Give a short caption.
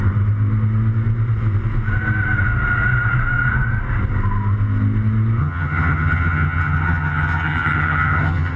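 Toyota 86 / Scion FR-S's flat-four engine running under load on track, heard from inside the cabin, with a steady low drone and wind rushing in. A higher wavering tone rises and fades several times.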